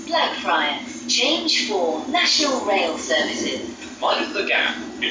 Soundscapes > Urban
Recording inside the train at Blackfriars on District Line. Sounds of standard announcement including the iconic "Mind the gap" at the stop and in between station, sounds of doors opening and closing and ambiant sounds. Recorded on a Samsung A02 phone on May 9, 2025 ; at 10:16 a.m.
ambient, London-underground